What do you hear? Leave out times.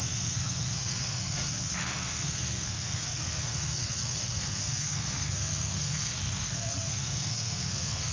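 Insects droning steadily at a high, even pitch over a steady low rumble, with a few faint short chirps and light clicks scattered through.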